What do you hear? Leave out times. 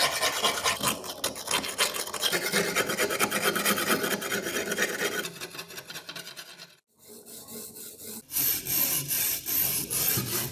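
Hard crust of dried earth and rust being scraped and chipped off an antique tanto blade with a metal tool and scrubbed with a wire brush: rasping scraping strokes in several stretches, broken by short pauses.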